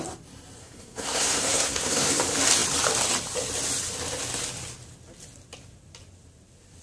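Crinkle-cut paper shred packing filler rustling and crackling as handfuls are scooped out of a cardboard box. The rustling is loudest from about one to four and a half seconds in, with a few small crinkles after it.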